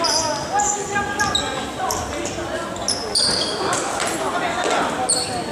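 Basketball court sounds in a gym: short, high sneaker squeaks on the hardwood floor scattered throughout, a few sharp knocks of the ball, and voices from the court.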